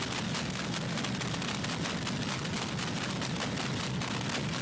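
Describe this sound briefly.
Supercharged nitromethane-burning engine of a fuel altered drag car idling, a loud, steady, rapid crackle from the open exhaust.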